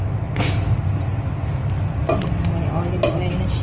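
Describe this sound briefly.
A few knocks and clinks of a wok and utensils on a gas stove, with short ringing after the knocks, over a steady low hum.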